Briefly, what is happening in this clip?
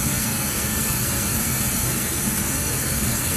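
Hot air rework station blowing a steady hiss onto the circuit board, melting the solder around a burnt pad that has fused to the board.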